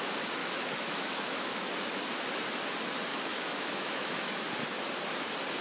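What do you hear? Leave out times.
Rushing river rapids: a steady hiss of white water.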